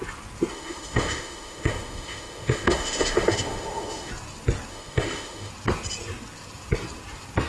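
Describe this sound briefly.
Computer mouse clicks and keyboard keystrokes.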